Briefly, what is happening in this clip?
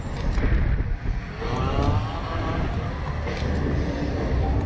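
Wind buffeting the onboard camera of a swinging Slingshot ride capsule: a steady, heavy rumble of rushing air.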